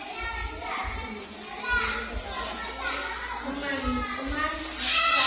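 Children's voices chattering in a classroom, several talking at once, with one louder child's call near the end.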